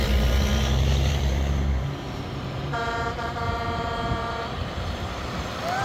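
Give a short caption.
A semi truck's diesel engine rumbles close by as it passes.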